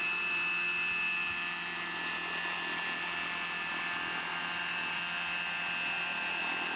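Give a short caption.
Electric-powered scale model Bell 214 helicopter with a 1.8 m rotor hovering: the electric drive and rotor give a steady high-pitched whine over an even whoosh.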